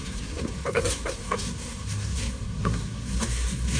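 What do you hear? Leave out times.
Guinea pig eating banana held in a hand.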